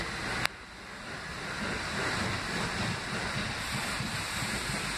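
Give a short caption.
Kawasaki R68A subway train pulling into the station and rolling past close by, a steady rush of wheels on rail.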